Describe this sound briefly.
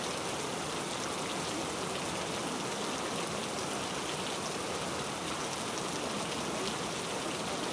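Steady rain falling, an even hiss that holds the same level throughout with no surges or pauses.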